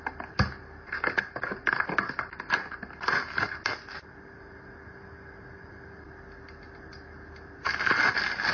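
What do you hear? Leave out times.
Cosmetic packaging and items being handled: irregular bursts of rustling and scraping, with a few clicks, over a steady faint hum.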